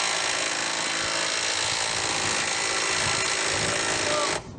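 Power tool running steadily at full speed, then cutting off suddenly about four and a half seconds in.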